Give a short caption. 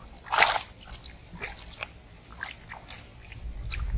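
Splashing in shallow muddy water as hands grab thrashing fish.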